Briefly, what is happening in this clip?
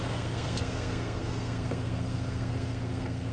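Truck engine running steadily, a constant low drone heard from inside the cab.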